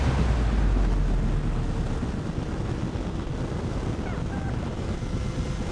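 Wind rushing over the microphone of a Honda Transalp motorcycle on the move, a steady noise with the bike's running engine low beneath it.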